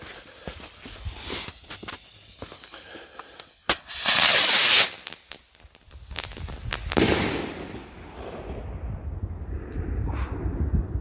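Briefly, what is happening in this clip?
Salute rocket with a silver-crackling tail: the fuse fizzes and crackles.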